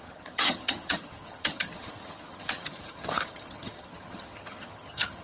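Ratcheting wheel hold-downs on a Rockymounts Backstage 2 hitch bike rack clicking as a bike is clamped onto the tray: about a dozen sharp, irregularly spaced clicks.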